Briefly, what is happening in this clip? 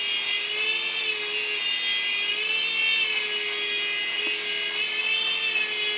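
WL Toys V388 Hornet remote-control toy helicopter in flight: a steady, high electric motor and rotor whine whose pitch rises and falls a little.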